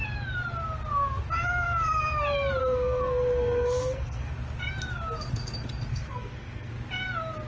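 A cat meowing four times, each call falling in pitch. The second meow is long and drawn out.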